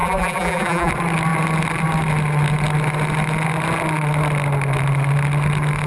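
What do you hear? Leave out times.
Go-kart engine running under race load, close to the microphone. Its pitch drops for the corners and climbs again on the straights, several times over, with a constant rushing noise underneath.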